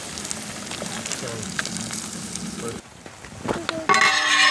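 Eggs and bacon sizzling in a frying pan over a small wood-fired folding stove. About four seconds in comes a loud metallic scraping clatter with a ringing tone, as the metal lid goes onto the pan.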